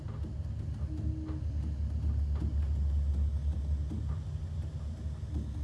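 Low, steady rumble inside a moving cable car cabin as it descends, with small swells in level.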